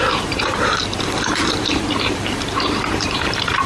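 Close-miked eating of jajangmyeon (black bean sauce noodles): soft wet chewing with scattered small mouth clicks and smacks, a little louder right at the start.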